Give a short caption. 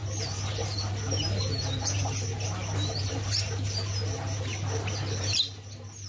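Caged songbird singing.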